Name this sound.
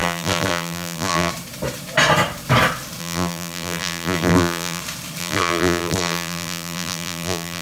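cookware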